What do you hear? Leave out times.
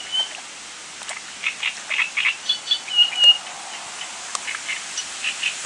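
Small birds calling and singing from the reeds.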